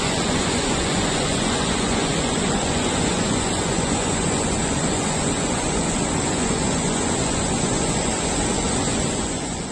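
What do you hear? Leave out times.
Water released through a dam's spillway rushing downriver as churning whitewater, the monsoon-swollen river being let out.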